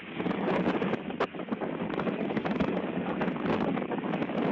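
Strong wind blowing across the microphone, with the rush of heavy seas breaking along the bulk carrier's hull beneath it. The noise swells within the first half second and then stays loud, with crackling gusts.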